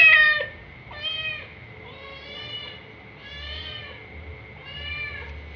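Domestic cat meowing five times in a row, the first call loud and the next four softer and drawn out: a cat asking to be let in through a closed door.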